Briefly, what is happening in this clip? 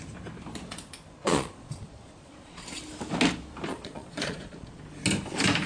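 Irregular clicks, knocks and light rattles of metal and plastic lock parts being handled and pushed into place inside a car door while the lock and door-handle linkage rod are refitted, with a few sharper knocks late on.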